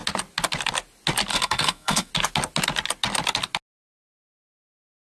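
Rapid typing on a keyboard: quick, irregular key clicks that stop abruptly about three and a half seconds in.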